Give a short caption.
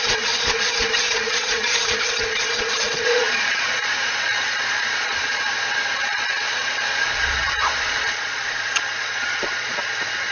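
Ridgid R4520 table saw rip-cutting plywood sheets, its blade running through the wood with a steady whine and rapid high ticking.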